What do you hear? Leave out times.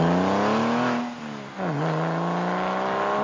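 Porsche 996 Carrera 4S's 3.6-litre flat-six through a DesignTek Valvetronic sports exhaust, accelerating away.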